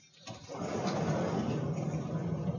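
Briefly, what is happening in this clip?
Sliding lecture-hall blackboard panel being moved along its rails.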